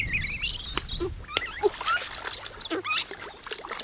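High squeaky animal calls that glide up and down in pitch, several in a row, over light splashing of water.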